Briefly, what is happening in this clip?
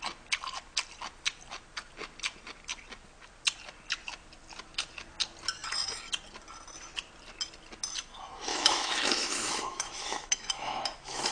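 Close-miked eating of shrimp ramen.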